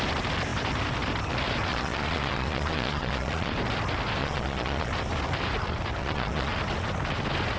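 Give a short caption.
Steady, loud wind buffeting the microphone on a Zero FXE electric motorcycle riding at about 45 mph, a dense rushing noise heaviest in the low end.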